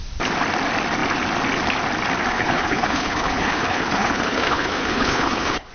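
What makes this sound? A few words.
boiling pot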